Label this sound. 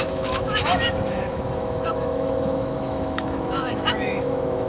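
dog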